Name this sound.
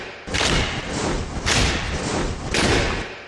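percussion hits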